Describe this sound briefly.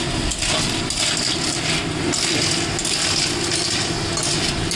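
Snails in their shells being stir-fried in a metal kadhai with a wooden spatula: the shells click and scrape against each other and the pan, irregularly, over a steady sizzle of hot oil.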